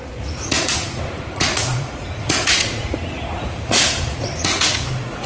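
Air-powered game guns firing single shots: about nine sharp pops, spaced irregularly, some in quick pairs.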